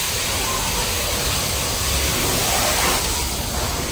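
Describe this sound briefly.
Steady hiss of water spraying from a garden hose.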